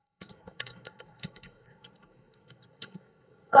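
About a dozen short, faint clicks and ticks at irregular intervals over a quiet line, then a woman's voice speaks one word near the end.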